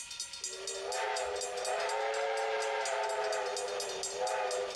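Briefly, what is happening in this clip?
Ab-class 4-6-2 steam locomotive working, its exhaust chuffing in an even beat.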